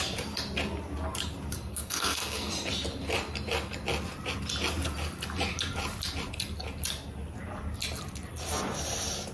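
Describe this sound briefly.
A person chewing food close to the microphone during a mukbang, with many small irregular clicks of mouth and food sounds.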